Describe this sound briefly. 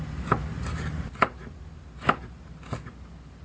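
Kitchen knife slicing a red bell pepper on a wooden cutting board: about eight sharp, unevenly spaced knocks of the blade on the board.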